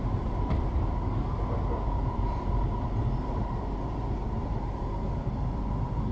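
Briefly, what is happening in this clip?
Cabin noise inside an SMRT C651 electric train running at speed.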